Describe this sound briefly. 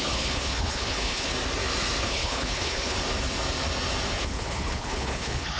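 Steady running of a C-17 Globemaster III's four turbofan jet engines.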